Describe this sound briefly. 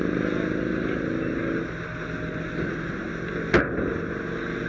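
An engine running steadily.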